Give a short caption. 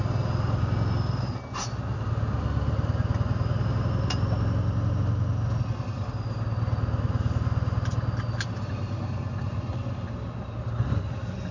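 Scania R500's V8 diesel on loud pipes, running under way as heard from inside the cab: a deep, steady rumble that swells and eases in loudness.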